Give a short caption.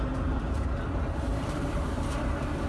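Vintage IRT subway train running through a tunnel: a steady rumble of wheels on track with a hum from the motors underneath.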